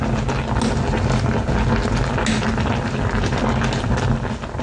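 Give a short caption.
Cooking-apple pieces bubbling in a stainless steel saucepan.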